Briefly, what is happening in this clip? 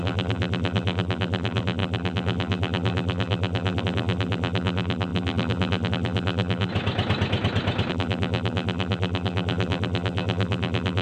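Boat engine running steadily with a fast, even pulse, heard loud from on board as the boat cruises along a river channel.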